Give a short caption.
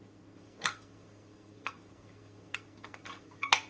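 Chia seeds shaken out of a container into a glass bowl of fruit vinegar.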